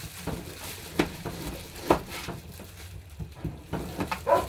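Kitchen knife slicing raw liver on a plastic cutting board, the blade tapping the board a few times, roughly once a second.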